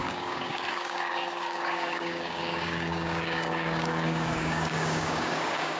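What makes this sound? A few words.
aircraft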